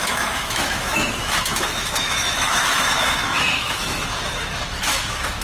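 Empty aluminium drink cans tumbling out of a plastic bag onto a metal counter and being handled: an irregular run of clattering clinks and knocks, with brief metallic ringing now and then.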